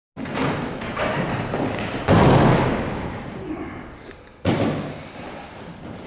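An aikido partner's body landing on the padded dojo mat in a breakfall: a heavy thud about two and a half seconds in that echoes for a couple of seconds, then a second sharp thud about four and a half seconds in.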